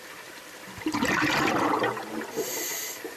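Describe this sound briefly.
Underwater recording of a scuba diver's breathing.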